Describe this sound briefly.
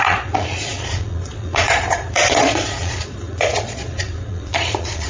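A metal spoon scraping thick ground lentil batter out of a steel mixer jar into a stainless steel bowl.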